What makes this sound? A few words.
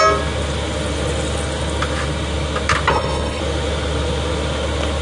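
cookware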